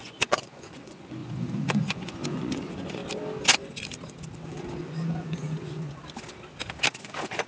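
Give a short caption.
Scattered small clicks, taps and light clatter of hand tools and small plastic and metal parts being handled on an opened laptop's mainboard.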